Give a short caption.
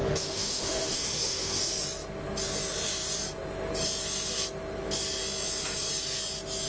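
Electric bench motor spinning a sanding disc.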